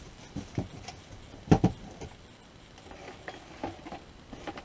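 Plastic cling wrap crinkling and rustling as it is pressed around a raw turkey breast, in scattered short crackles with a louder double click a little under two seconds in.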